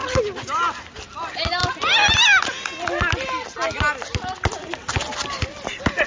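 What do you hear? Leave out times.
Players' voices calling out during an outdoor volleyball game, with frequent sharp knocks and smacks, including the ball being struck.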